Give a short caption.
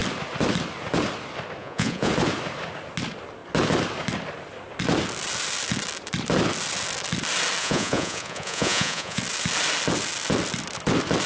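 Aerial fireworks firing in quick succession: a fast string of sharp bangs as shots launch and burst.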